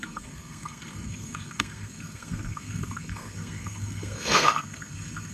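Shallow stream water trickling faintly while hands grope in it under a rock, with small ticks and dabbles and one louder splash about four and a half seconds in.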